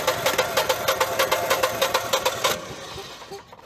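Generac standby generator's twin-cylinder OHV engine cranked over by its starter with the fuel shut off, turning over in an even, fast rhythm without firing, then stopping about two and a half seconds in. It is being cranked to test for ignition spark at a plug lead fitted with an inline spark tester.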